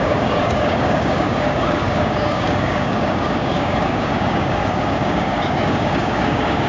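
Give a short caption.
Diesel locomotive engine idling steadily, a continuous rumble with a faint steady hum through it.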